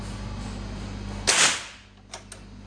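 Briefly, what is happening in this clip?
Precharged (PCP) AP50 air pistol in 4.5 mm firing pellets.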